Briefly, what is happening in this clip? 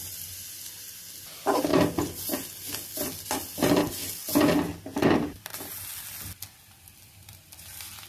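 Food frying and sizzling in ghee in a metal pan, with repeated scrapes of a metal ladle stirring against the pan.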